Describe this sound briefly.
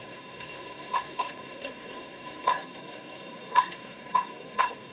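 Short, sharp squeaky clicks from animals in a mini-pig pen, about a dozen at uneven intervals, over a faint steady hiss.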